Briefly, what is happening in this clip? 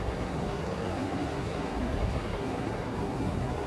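Wind buffeting the camcorder microphone.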